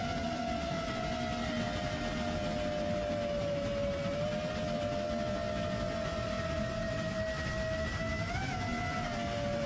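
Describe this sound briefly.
FPV quadcopter's brushless motors and propellers whining steadily in fast low flight, heard from the camera on the drone with a rush of wind noise.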